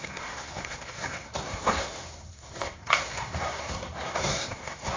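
Packaging rustling as items are rummaged through in a box, with scattered small knocks and taps.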